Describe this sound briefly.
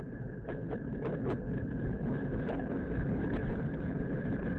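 Wind noise buffeting the microphone of a camera mounted on a road bicycle, over tyre and road rumble on asphalt.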